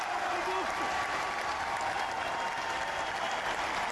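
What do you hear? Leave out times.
Badminton match sound.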